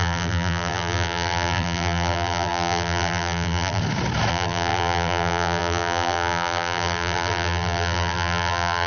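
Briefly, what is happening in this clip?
Royal Navy AgustaWestland Wildcat helicopters flying low, their rotors and turboshaft engines giving a loud, steady drone with a constant low hum.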